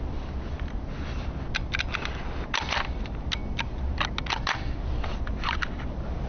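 AR-style CO2 BB rifle firing in an irregular scatter of sharp pops and clicks, some in quick pairs, rather than a steady full-auto burst. The shooter puts this down to the gun jamming up.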